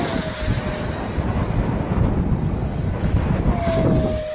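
F-35 fighter jet flying past, its engine a deep rumble with a whine that drops in pitch as it passes during the first second. A steady whine comes in again near the end.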